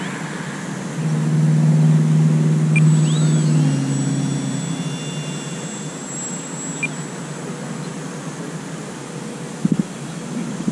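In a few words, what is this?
motor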